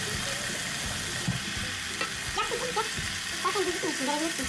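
Basmati rice and chickpeas toasting in a frying pan, sizzling steadily. A plastic spoon stirs through the rice, clicking and scraping against the pan from about a second in.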